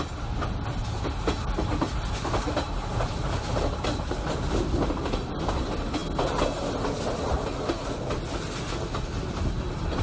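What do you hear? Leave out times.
Train wheels rolling along steel rails: a steady low rumble with a dense, irregular clatter of wheels over the track.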